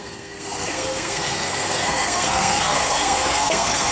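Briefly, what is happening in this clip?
Model train running on the layout track.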